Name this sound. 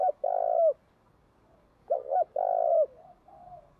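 dove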